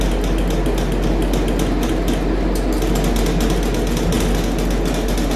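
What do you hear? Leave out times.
Pet drying cabinet's blower running steadily with a low hum.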